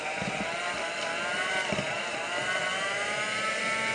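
Electric hand mixer running with its beaters in a bowl of cookie dough, a steady motor whine whose pitch wavers slightly as the beaters work the mix. There are a couple of low knocks, about half a second and two seconds in.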